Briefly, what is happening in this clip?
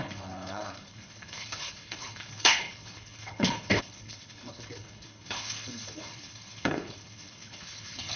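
Metal spatula scraping and knocking in a wok as scrambled egg fries with a light sizzle. The strikes come irregularly.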